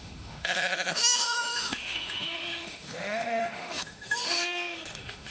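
A mixed flock of sheep and goats bleating, several calls one after another from about half a second in, some of them high-pitched.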